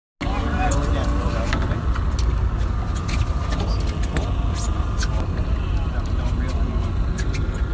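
Steady low rumble aboard a small fishing boat, with people's voices in the background and scattered sharp clicks.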